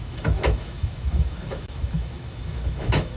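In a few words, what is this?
sewing machine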